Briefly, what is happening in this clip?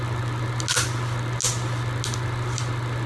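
Knife slitting the plastic wrap on a hardcover book and the wrap being pulled away: scattered sharp crinkles and clicks.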